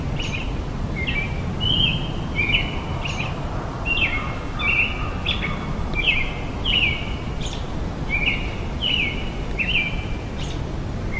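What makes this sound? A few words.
bird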